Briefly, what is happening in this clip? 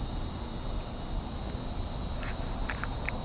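A steady, high-pitched chorus of insects, with faint short ticks now and then.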